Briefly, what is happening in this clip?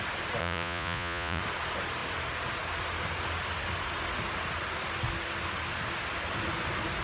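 Steady hiss of a running electric fan in the room, which is loud enough to drown out the microphone.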